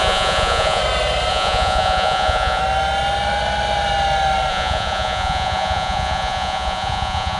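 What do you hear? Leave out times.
Tractor running with a pneumatic corn planter's air fan, a steady high whine with several tones.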